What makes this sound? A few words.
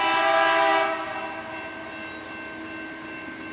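train horn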